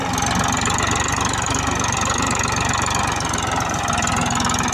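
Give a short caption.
Massey Ferguson 241 DI tractor's three-cylinder diesel engine running under load while it pulls a heavily loaded sugarcane trolley across soft field ground.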